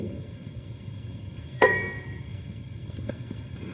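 A single sharp clink of glass about two seconds in, ringing briefly, from a glass seasoning shaker jar knocking during sprinkling, followed later by a few faint light ticks.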